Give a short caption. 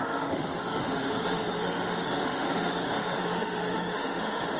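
São Paulo Metro electric train at a station platform with a steady rumble and hiss.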